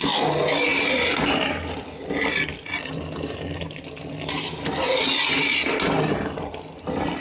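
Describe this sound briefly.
A steel spoon stirring a thick potato, cauliflower and pea curry in a metal pot: irregular scraping strokes against the pot, with a few sharp clinks.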